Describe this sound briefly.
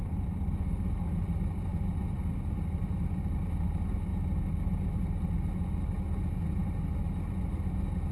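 Off-road vehicle engine idling steadily, heard close up through a camera mounted on its hood.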